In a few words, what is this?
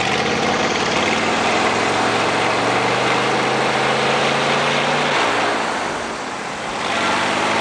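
vehicle engine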